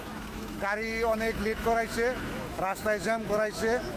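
Speech: a man talking into a microphone, with a steady low rumble of street noise behind.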